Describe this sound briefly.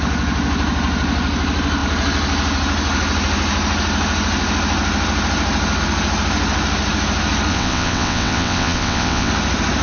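Sawmill band saw running steadily while its blade rips lengthwise through a waru (sea hibiscus) log, a constant drone under the cutting noise.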